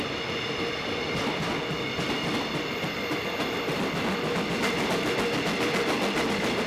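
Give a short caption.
Mugunghwa passenger coaches rolling past as the train pulls away and gathers speed, their wheels banging in a quickening rhythm of knocks. The pounding comes from wheels with flat spots, bad enough that they need reprofiling at once, which the uploader puts down to the 1st and 7th cars' bogies.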